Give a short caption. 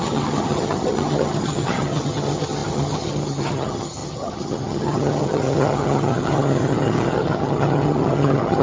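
Px29 narrow-gauge steam locomotive working hard, with a rhythmic beat of exhaust chuffs as it approaches and passes close by, and a hiss of steam as it goes past.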